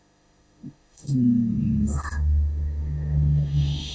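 Computer mouse clicks, two quick double clicks about a second apart, as browser tabs are switched. A low hum sets in about a second in and runs under them.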